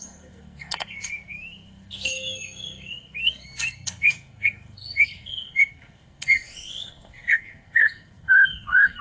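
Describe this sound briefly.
White-rumped shama (murai batu) singing: a few varied whistled notes.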